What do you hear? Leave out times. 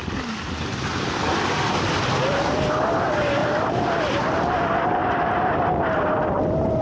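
Truck engine pulling hard under throttle on a muddy dirt trail, with tyre and wind noise.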